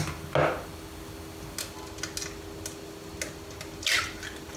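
An egg being cracked into a bowl: one sharp tap about half a second in, a few faint ticks, then a short crackle of shell being broken open about four seconds in.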